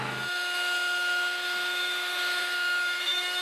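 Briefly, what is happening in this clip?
Woodworking machines working black cherry, in a run of separate shots whose sound changes abruptly several times.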